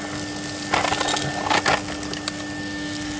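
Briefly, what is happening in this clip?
Pink Hetty canister vacuum cleaner running with a steady hum, as its floor tool is pushed over a dirt and gravel path. Grit and small stones clatter and crackle through the nozzle and hose in bursts.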